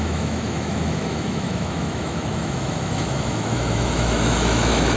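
Isuzu Giga tanker truck driving past on a street amid traffic, its diesel engine and tyres running steadily. The low engine sound grows louder about three and a half seconds in as the truck comes close alongside.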